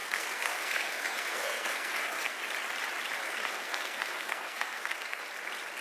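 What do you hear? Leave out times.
Audience applause in a large auditorium.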